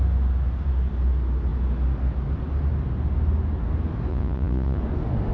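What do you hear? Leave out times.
Road traffic on a city avenue: cars and other motor vehicles passing with a steady low engine rumble.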